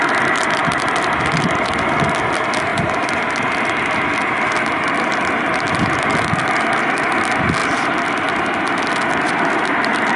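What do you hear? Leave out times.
Airbus A321's two jet engines at takeoff power during its takeoff roll: a steady, broad roar with a crackling edge.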